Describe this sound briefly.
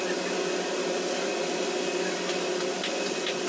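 Commercial conveyor pizza oven running: a steady hum of blower fans and conveyor motor.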